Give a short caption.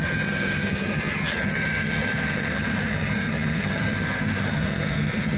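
Electric dog grooming clippers running steadily.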